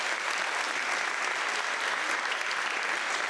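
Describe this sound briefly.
Audience applauding steadily as a guest is welcomed onto the stage.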